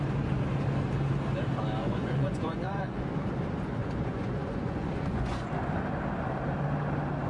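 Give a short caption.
Steady road and engine noise heard from inside a moving car's cabin, with a low hum under it.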